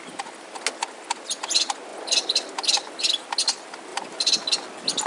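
A smouldering heap of dry weeds and plant stems crackling faintly: many small, sharp, irregular pops and ticks, some coming in quick clusters.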